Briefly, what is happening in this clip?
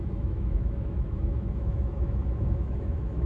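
Steady low rumble of a car's tyres and engine heard from inside the cabin while driving along an expressway, with a faint hum over it.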